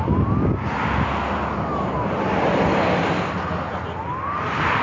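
Vehicle siren wailing in slow sweeps: the pitch rises over about a second and falls away, then rises again near the end, over steady road noise.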